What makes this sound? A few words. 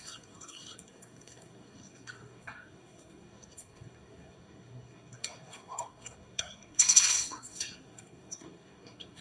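fried chicken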